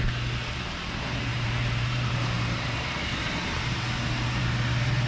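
Steady low mechanical hum with a hiss over it, and a single short knock just after the start.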